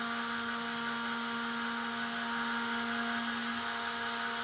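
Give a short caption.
CNC milling machine cutting an aluminium backplate with an end mill: the spindle gives a steady whine of several tones over the hiss of the cut.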